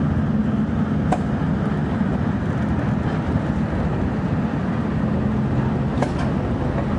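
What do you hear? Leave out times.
Diesel engine of a TEM2 shunting locomotive idling, a steady low rumble with a few faint clicks.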